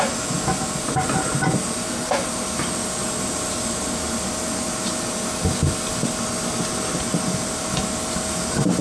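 Saab B234 oil pump gears being handled in their cast housing: a few light metal clicks early on, then, about three-quarters of the way through, a quick run of scraping and rattling as the outer gear is worked loose from the pump housing.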